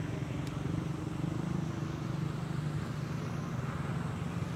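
Steady low motor hum, with one faint click less than a second in.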